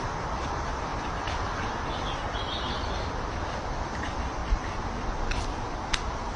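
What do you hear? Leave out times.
Steady wind on the microphone.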